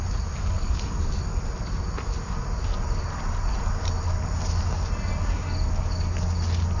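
Insects chirring steadily in a high pitch, with a run of short, rapid chirps about two-thirds of the way in, over a low steady rumble. A few soft footsteps are heard through it.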